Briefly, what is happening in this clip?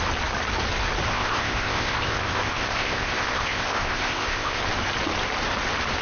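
Steady rain-like patter: a continuous hiss dotted with many small ticks, unchanging throughout.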